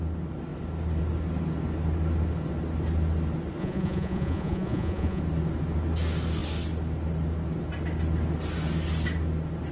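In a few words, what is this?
air blow gun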